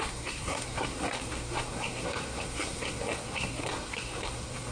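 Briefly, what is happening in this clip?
Close-miked chewing and biting of super crispy baked pork belly.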